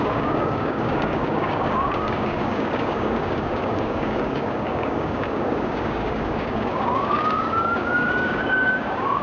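Emergency vehicle siren sounding in rising sweeps, two near the start and stronger ones from about six and a half seconds in, over a steady rushing background noise.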